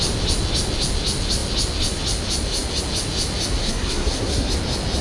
興昌村, Donghe Township - Waves and cicadas
Waves and cicadas, In the woods, The weather is very hot